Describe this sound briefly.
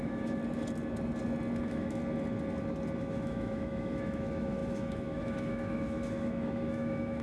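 Airbus A320-200's twin jet engines at takeoff power, heard inside the cabin over the wing: a loud steady rush with several steady whining tones through the takeoff roll and liftoff.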